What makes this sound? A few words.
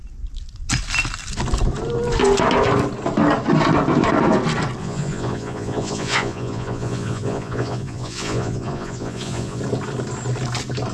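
water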